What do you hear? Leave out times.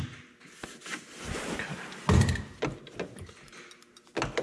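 Hands working wiring and a plastic console cover on a track loader: rustling, clicking and small knocks.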